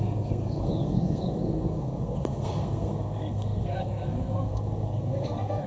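A single sharp crack of a cricket bat striking the ball, a little under two and a half seconds in, over a steady low outdoor rumble.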